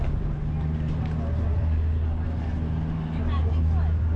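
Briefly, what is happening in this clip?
Pedestrians' voices chatting as they are passed, over a constant low rumble of wind on the microphone.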